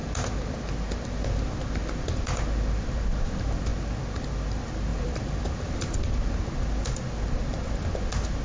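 Computer keyboard being typed on: irregular, unhurried keystroke clicks over a low steady hum.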